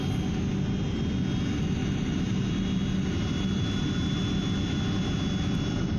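Boeing 767 cabin noise on the landing approach: the steady roar of the jet engines and airflow heard from a window seat, with a faint thin high whine over it.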